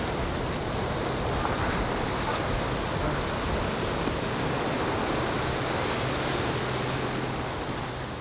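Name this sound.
ocean surf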